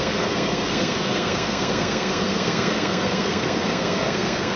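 Steady, even hiss with a low hum inside a stopped car's cabin, unchanging throughout.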